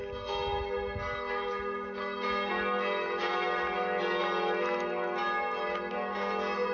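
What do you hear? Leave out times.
Several bells ringing continuously, their sustained tones overlapping, with fresh strikes coming at a regular pace.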